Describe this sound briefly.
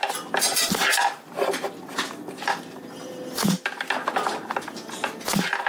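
Pneumatic brad nailer firing into pine boards.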